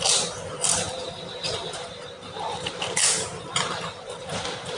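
Crispy white crackers crunching as they are bitten and chewed close to the microphone: a handful of sharp, loud crunches spread through the seconds.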